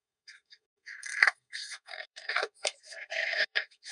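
Scissors cutting through a sheet of green paper in a run of short snips, starting about a second in.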